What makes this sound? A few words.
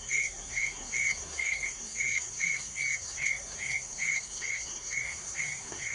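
frog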